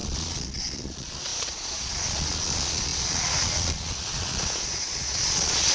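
Wind buffeting the microphone of a camera carried by a moving skier, a loud low rumble, over a steady hiss of skis sliding on packed snow.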